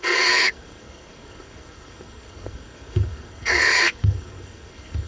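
Barn owl chicks giving hissing, snore-like begging calls: two harsh hisses about half a second long, one right at the start and one about three and a half seconds in, with a few soft low thumps between them.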